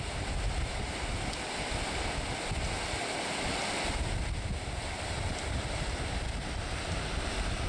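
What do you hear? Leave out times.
Muddy floodwater rushing through an open canal excavation, a steady loud noise with wind buffeting the microphone.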